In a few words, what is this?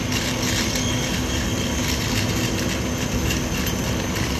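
electric shaver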